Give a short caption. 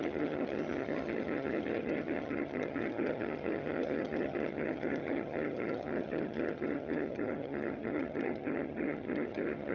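Large-scale model train rolling along its track, heard from a car of the train itself.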